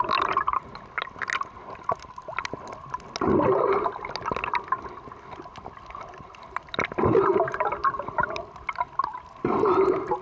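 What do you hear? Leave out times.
Muffled water sounds heard from inside an underwater camera housing.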